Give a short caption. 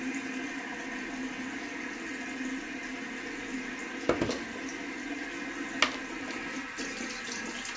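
Water from a bathroom tap running steadily into a sink, with a few brief knocks and clatters at the basin.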